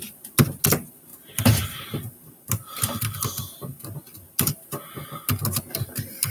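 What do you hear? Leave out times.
Typing on a computer keyboard: an irregular clatter of key clicks in quick runs.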